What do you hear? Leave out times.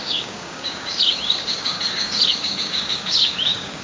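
Small songbirds calling and singing.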